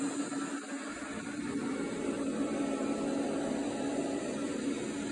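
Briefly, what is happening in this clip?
Robot vacuum cleaner running on a rug: a steady motor-and-suction hum with a low steady tone.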